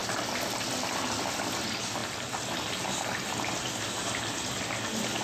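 Watery fish-curry gravy boiling in a kadai, a steady bubbling hiss with faint small crackles.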